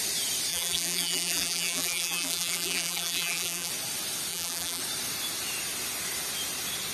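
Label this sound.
ambient noise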